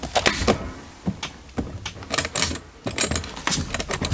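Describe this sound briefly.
Irregular clicks, taps and knocks, some in quick clusters, of hands working a gray conduit fitting, its metal hardware and stiff feeder wires against a wooden wall board.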